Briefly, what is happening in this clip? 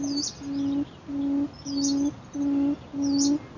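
Chim cút (buttonquail) lure call.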